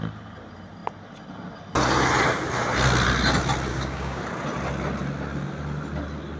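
A road vehicle's engine running close by, coming in suddenly about two seconds in with a low steady drone and slowly fading away. A single sharp click about a second in.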